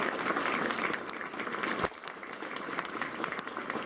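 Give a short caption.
Audience applauding.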